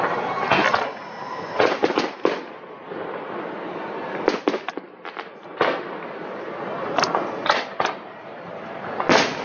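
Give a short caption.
Aerial fireworks shells bursting: a dense run of crackling pops.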